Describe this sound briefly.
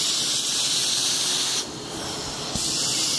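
Hot water extraction machine cleaning upholstery: a loud, steady hiss of spray and suction through a stainless steel upholstery hand tool over a running vacuum motor.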